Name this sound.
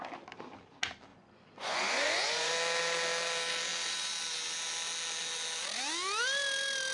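electric motor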